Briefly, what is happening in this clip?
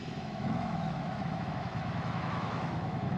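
Triumph parallel-twin motorcycle engine running steadily.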